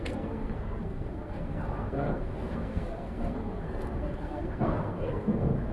Birobidzhan, Jewish Autonomous Region, Russia - Market at closing time - Soundwalk
Crossing the market, mostly under the roof. Babushkas, kids, footsteps, foil, cardboard. Binaural recording (Tascam DR-07+ OKM Klassik II).